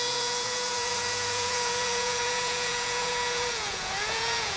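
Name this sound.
nitro RC engine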